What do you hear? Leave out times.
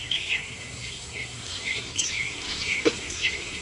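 Many birds chirping and calling in a steady stream of short chirps over a low outdoor rumble.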